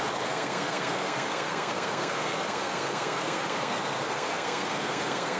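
Shallow mountain stream rushing over rocks: a steady, even wash of running water.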